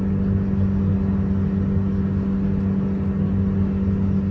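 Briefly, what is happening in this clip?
Steady low hum with a constant deep tone, unchanging throughout: room background noise from a running appliance or electrical equipment.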